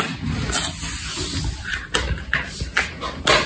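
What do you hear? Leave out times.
Scattered soft taps, rustles and scrapes from a baby moving about on a wooden parquet floor and handling small plastic cups.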